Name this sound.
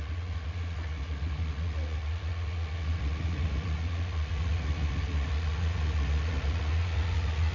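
vehicle engine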